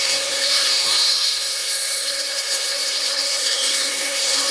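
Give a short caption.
A few light taps.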